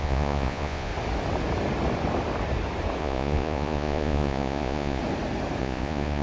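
Atlantic surf washing onto a sandy beach, a steady rushing noise, with wind buffeting the microphone as a low rumble.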